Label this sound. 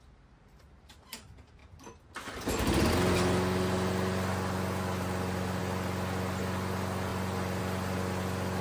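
lawn mower engine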